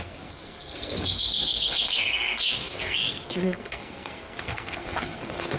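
A bird singing faintly in the background: a descending trill of rapid, high notes lasting about two seconds, ending in a short flourish.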